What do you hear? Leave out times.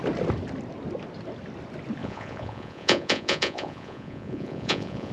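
Wind on the microphone and water lapping against a small boat's hull on the drift.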